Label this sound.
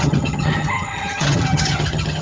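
punching bag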